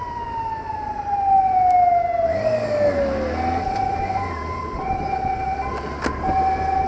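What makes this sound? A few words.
siren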